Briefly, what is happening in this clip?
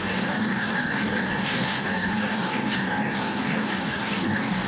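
Steady rushing of running water, like a tap filling a sink, with a low hum under it; it starts abruptly a moment in and holds an even level throughout.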